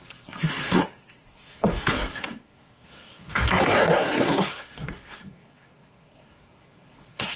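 A metal baking tray is handled on a table: clattering and scraping in several bouts, loudest about three and a half seconds in. Near the end comes a short clink of a spoon in a stainless steel bowl.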